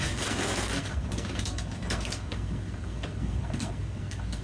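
Dry-erase marker writing on a whiteboard: a run of scratchy strokes in the first second, then scattered short ticks and strokes as the marker touches and leaves the board.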